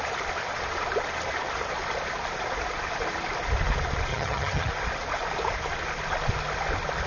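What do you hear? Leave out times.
The Bzyb river running: a steady, even rush of flowing water.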